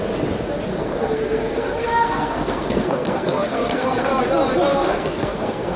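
Boxing arena ambience during a bout: a steady crowd murmur with scattered shouted voices in the middle, and light sharp knocks of footwork and glove contact in the ring.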